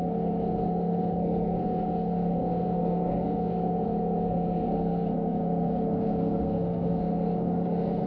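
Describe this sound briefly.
Motorcycle engine running at a steady cruising speed, its pitch holding level throughout, over a steady low rush of wind noise.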